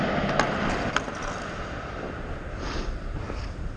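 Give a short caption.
Ice hockey skates carving and scraping on the ice in strides and sudden swells, broken by many sharp clacks of a stick on pucks and of pucks striking hard surfaces.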